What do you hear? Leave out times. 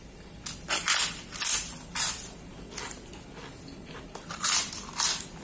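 Close-up crunching of kerupuk crackers being bitten and chewed.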